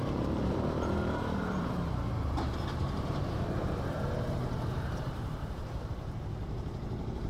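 Honda Dio 110 cc scooter's single-cylinder four-stroke engine running at a steady idle.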